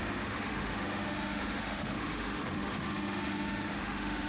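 2021 Cat 349 hydraulic excavator's diesel engine idling steadily with a constant hum, the machine standing still. A few faint knocks come through about halfway in.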